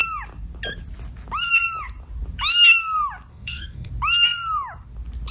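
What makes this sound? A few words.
kitten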